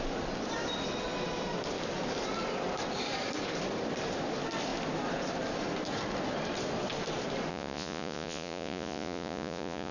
St. Peter's Basilica, Vatican. Looking to Saint Peters tomb.
St. Peter's Basilica, Vatican City. Staring at Saint Peter's tomb.